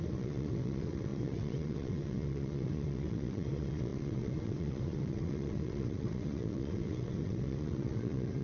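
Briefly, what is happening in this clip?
Steady low rumble of engine and airflow noise inside the cabin of a Boeing 777 during its descent to land, heard from a window seat beside the engine.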